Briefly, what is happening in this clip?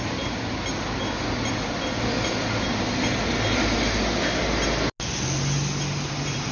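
Street traffic noise, with a heavy vehicle rumbling past and growing louder. The sound cuts off abruptly, and a steady low drone of a few held tones follows.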